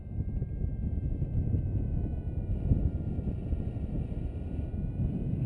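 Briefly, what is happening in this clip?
Airflow buffeting the microphone of a camera mounted on a paraglider pilot in flight, a steady rushing rumble.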